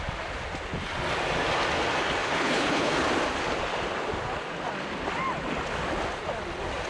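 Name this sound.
sea waves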